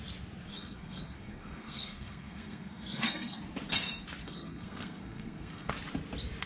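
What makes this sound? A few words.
bird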